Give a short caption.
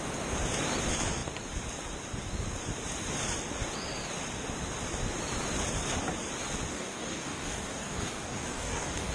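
Whitewater rapid rushing and crashing around a kayak, heard close up from a camera on the boat.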